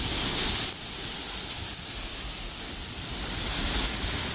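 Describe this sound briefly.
Large whirlpool sucking river water down into a lock's filling intake pipes, a steady thunderous rushing of water.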